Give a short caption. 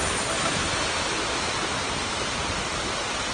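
Sea surf washing up on a sandy beach, a steady rush of small breaking waves.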